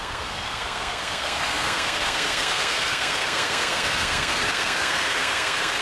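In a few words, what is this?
rain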